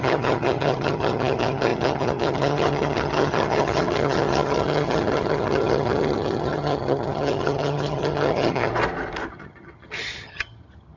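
Benchtop drill press running and drilling the center hole through a metal hinge into a wooden rudder pedal: a steady motor hum with a fast, even clatter. About nine seconds in it is switched off and winds down, followed by a brief clatter.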